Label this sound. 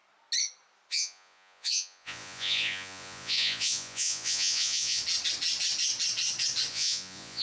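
parrot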